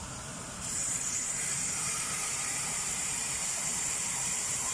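Steady hiss of buckwheat groats toasting dry in a steel pot over a high gas flame, starting suddenly about half a second in.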